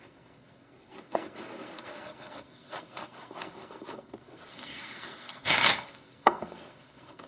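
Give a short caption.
Small hand router plane's cutter paring thin shavings from a wooden hinge mortise: quiet, intermittent scraping strokes.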